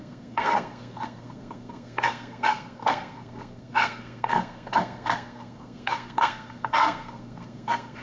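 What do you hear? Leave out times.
Kitchen knife chopping and scraping on a plastic cutting board, mixing shaved white chocolate with chili and nutmeg.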